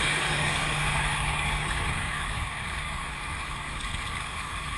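Steady wind rush over the microphone of a handheld camera on a moving bicycle, a constant low rumble with a hiss above it.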